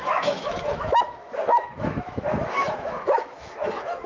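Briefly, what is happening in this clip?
Dogs barking in short, sharp barks at irregular intervals, with some higher yips among them.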